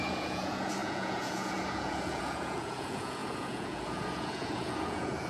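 Diesel engines of heavy earthmoving machines, a wheel tractor-scraper and a motor grader, running steadily: a dense, even rumble with a faint steady tone through it.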